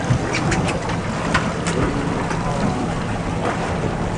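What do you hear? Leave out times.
Fishing boat's outboard motor running at low idle with a steady low hum, under wind noise on the microphone.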